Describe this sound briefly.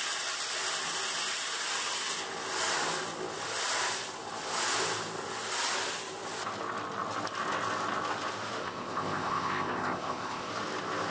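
Small electric drum concrete mixer running with a batch of concrete inside: the motor hums under the hissing, pattering churn of gravel and sand tumbling in the turning drum.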